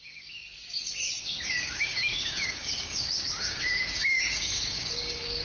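Morning bird chorus fading in from silence: many small birds chirping and singing over a steady high tone. A low hooting call sets in near the end, rising in pitch.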